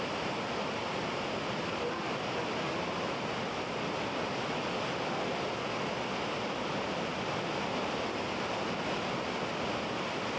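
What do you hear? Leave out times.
Waterfall pouring in a wide curtain over a rock ledge and crashing into the pool below: a loud, steady rush of falling water.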